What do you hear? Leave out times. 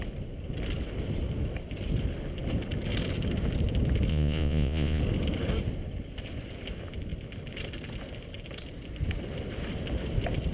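Mountain bike ridden fast down a dirt trail.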